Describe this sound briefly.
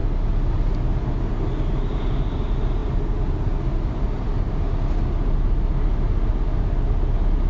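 Steady low rumble of background noise on the open deck of a moving river cruise ship: a breeze buffeting the microphone along with the ship's running noise.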